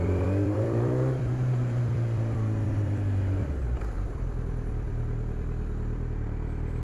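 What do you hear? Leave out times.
Kawasaki Z900 inline-four motorcycle with a full Akrapovic exhaust pulling away under throttle.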